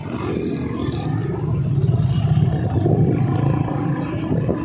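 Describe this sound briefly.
Road traffic and engine noise along a town street.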